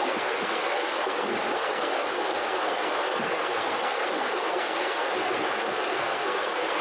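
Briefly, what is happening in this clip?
Fast-flowing mountain stream rushing over rocks in a small cascade: a steady, even rush of water with little deep sound.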